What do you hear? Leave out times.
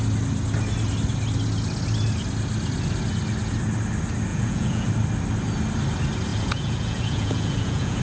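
Steady low hum throughout.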